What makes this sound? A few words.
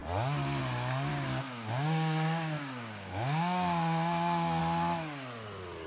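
chainsaw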